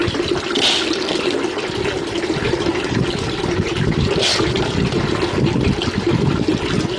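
Handfuls of unhusked rice seeds dropped into a plastic tub of water: two short splashing rattles, about a second in and again about four and a half seconds in. Under them runs a steady background of flowing water.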